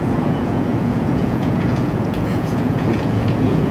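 Steady background room noise, heaviest in the low range, with no clear pitch or rhythm.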